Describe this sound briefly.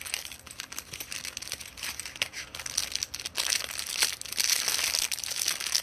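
Clear plastic jewelry packaging bag crinkling and crackling as it is handled and opened close to the microphone.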